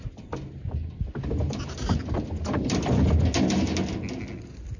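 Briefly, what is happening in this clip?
Lambs bleating amid knocks and rustling as they are handled and lifted into a metal livestock trailer.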